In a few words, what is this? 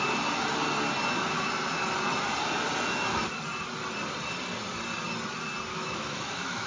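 vacuum cleaner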